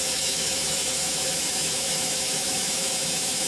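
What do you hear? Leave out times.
Kitchen faucet running steadily, its stream splashing onto wet hair and hands and into a stainless steel sink as the hair is rinsed.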